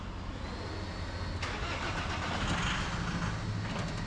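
Iveco 70C17 diesel engine cranked on the starter for about two and a half seconds, starting suddenly about one and a half seconds in, without running: a start attempt on an engine that stalls and floods, where the mechanic suspects the high-pressure fuel pump's M-Prop pressure-regulating valve.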